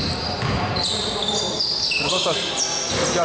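Basketball shoes squeaking on a hardwood court, many short high-pitched squeaks overlapping, with a basketball bouncing on the floor.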